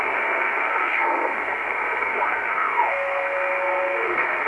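Shortwave static from an Icom IC-R8500 communications receiver in upper sideband as its dial is tuned across the band. Whistling tones glide up and down in pitch as carriers sweep past, one holding a steady note for about a second past the middle before stepping down.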